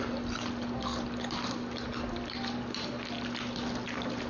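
Close-miked eating sounds: chewing, with scattered small clicks of utensils against dishes, over a steady low hum.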